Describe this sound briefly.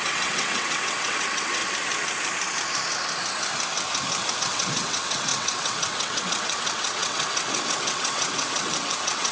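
BMW E46 325i's 2.5-litre inline-six (M54) idling, with a fast, steady tick from the engine that the owner suspects is a lifter.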